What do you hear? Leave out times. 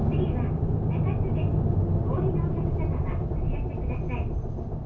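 Low engine and road rumble inside a Nishitetsu city bus on the move.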